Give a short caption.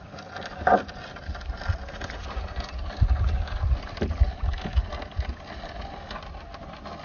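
Scattered knocks and taps in a small fishing boat, with water patter, as a gill net is hauled in and worked by hand.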